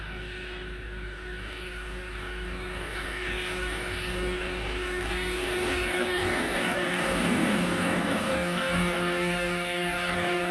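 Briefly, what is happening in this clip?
Electric Bo-105 superscale RC model helicopter, driven by a Hacker motor on 12S, flying: a steady motor whine over the rotor's rushing blade sound.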